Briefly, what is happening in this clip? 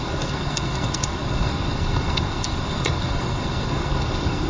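Hand pin drill twisting a fine bit into a small metal ring piece: a faint scraping of bit on metal with a few sharp metallic clicks.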